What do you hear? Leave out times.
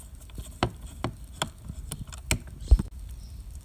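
Scattered light clicks and taps at irregular spacing from hands working a screwdriver and wires in a plastic ride-on toy car's battery compartment.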